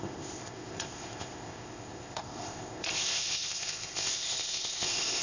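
Worn cordless impact gun, said to be on its last leg, running for about three seconds from about halfway through as it backs out a 10 mm timing-belt cover bolt, with two brief breaks. Two sharp clicks of the socket on the bolt come before it.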